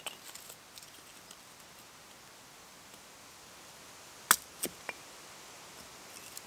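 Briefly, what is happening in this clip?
Knife being batoned through short sticks on a tree stump to split kindling.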